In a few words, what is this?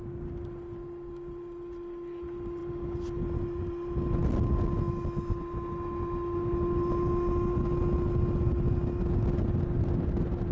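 wind noise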